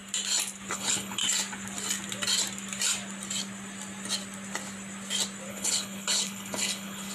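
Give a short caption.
Steel spatula stirring and scraping semolina in an iron kadhai, with many short clicks and scrapes of metal on the pan.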